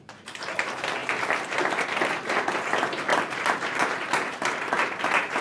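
Audience applauding, many people clapping, starting about half a second in and going on steadily.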